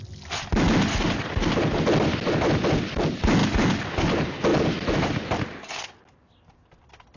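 A volley from many bolt-action rifles fired into the air, shots crowding together for about five seconds, then breaking off suddenly, with a few scattered cracks after.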